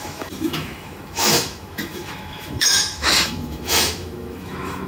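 A person sniffling, a few short sharp sniffs through the nose, the loudest about three seconds in, as her eyes water from cutting pungent onions.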